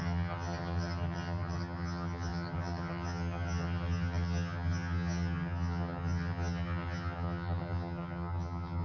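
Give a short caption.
Outdoor ambience: a steady low rumble throughout.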